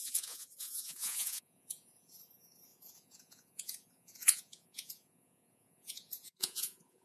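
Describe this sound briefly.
Adhesive tape being peeled off and pressed down by hand on a foam board.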